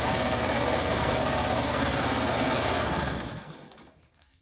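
Vintage black sewing machine running fast and steady while stitching fabric strips, then slowing and stopping about three and a half seconds in.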